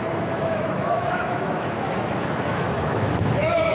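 Ballpark crowd murmur with scattered voices, then a single sharp pop near the end as a pitched ball smacks into the catcher's mitt for a called strike.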